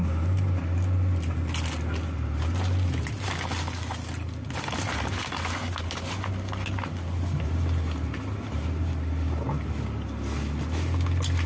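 Plastic bag of curry sauce and brown paper food wrapper crinkling and rustling in spells as they are handled and folded up, over a steady low hum.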